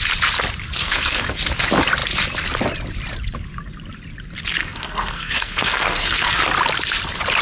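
Footsteps splashing and sloshing through shallow muddy water running over a grassy track, in uneven splashes with a pause of about a second a little before the middle.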